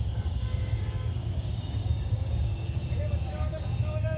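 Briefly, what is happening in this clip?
Busy city street traffic: engines running with a steady low rumble, vehicle horns honking, and people's voices in the crowd.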